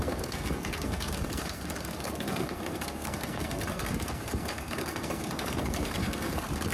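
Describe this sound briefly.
Fishing boat's engine running steadily under a constant rush of water and spray noise.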